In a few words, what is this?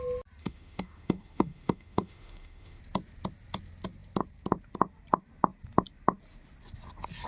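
mortar and pestle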